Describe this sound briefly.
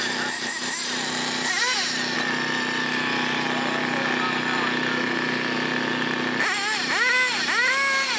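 A radio-controlled car's motor revved in quick rising-and-falling throttle blips over a steady hum.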